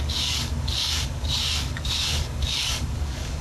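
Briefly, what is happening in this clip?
Bristle wave brush stroking through short hair to train 360 waves.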